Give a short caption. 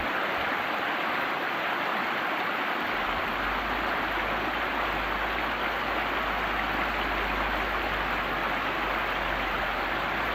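River rapids rushing over a rocky gravel bar in a steady, even wash of water noise.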